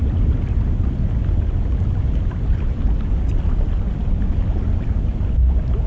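Distant low, steady rumble of an Airbus A380's four GP7200 turbofans as the airliner climbs away after takeoff, with a brief louder low thump about five and a half seconds in.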